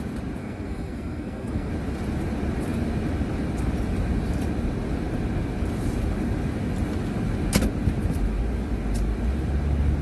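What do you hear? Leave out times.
Car engine and road noise heard from inside the cabin, a steady low rumble, with a few sharp clicks.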